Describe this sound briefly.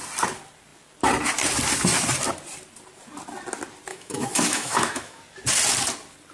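Cardboard box and plastic packaging being handled and shifted, rustling and scraping in four separate bursts.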